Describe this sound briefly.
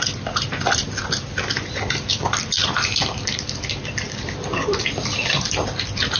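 Maltese dog chewing fresh cilantro stems, a faint, irregular run of small crunches and clicks.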